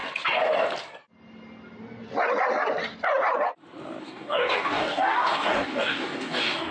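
Dogs barking in a face-off between a leashed pit bull and a tan dog, in three loud spells with short lulls between, the last one the longest.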